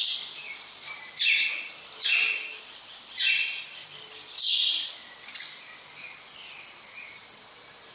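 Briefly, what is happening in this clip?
Birds calling in the dawn chorus.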